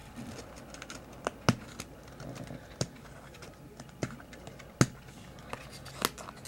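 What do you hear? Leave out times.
A cardboard Topps Treasury rip card being torn open by hand along its perforated strip: faint tearing and rustling with scattered small sharp clicks.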